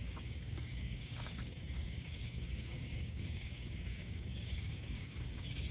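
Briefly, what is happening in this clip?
Annual cicada buzzing.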